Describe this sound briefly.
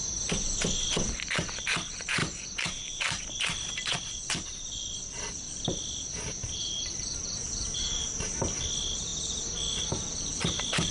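Kitchen knife slicing chili peppers on a chopping board.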